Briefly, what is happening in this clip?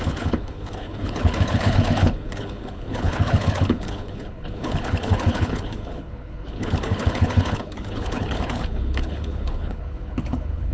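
Electric sewing machine stitching through layers of fabric in about five short runs, stopping and starting with brief pauses between them.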